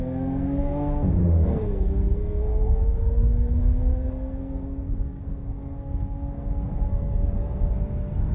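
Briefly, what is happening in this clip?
Lamborghini Aventador's V12 engine accelerating through the gears, heard from inside the cabin.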